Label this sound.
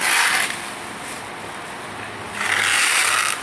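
plastic sheeting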